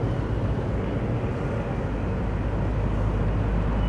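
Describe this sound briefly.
Steady low outdoor rumble, heaviest in the deep bass, with a few faint thin tones above it.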